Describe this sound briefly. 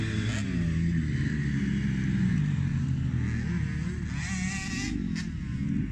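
Several motocross dirt bikes riding around a dirt track. Their engines rev up and ease off over and over, with pitches rising and falling and overlapping one another.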